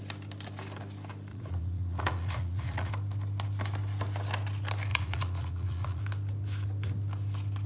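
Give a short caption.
A sheet of paper being folded and creased by hand: rustling and crackling with short crisp ticks as the folds are pressed down.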